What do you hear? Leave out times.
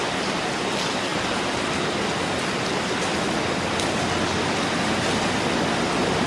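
Steady rain falling, with a few sharper drip ticks.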